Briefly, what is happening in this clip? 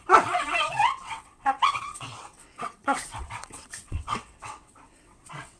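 Chocolate Labrador and miniature pinscher play-fighting.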